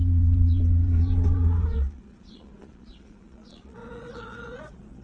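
A loud steady low drone cuts off about two seconds in. Chickens cluck quietly after it, with short calls that repeat and grow a little louder in the last seconds.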